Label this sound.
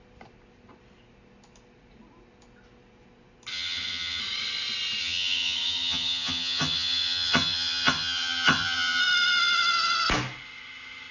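gear motor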